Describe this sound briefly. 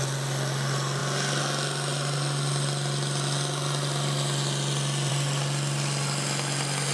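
International 1066 farm tractor's turbocharged six-cylinder diesel running flat out at steady high revs under full load while pulling a sled, with a thin high whine above the engine note.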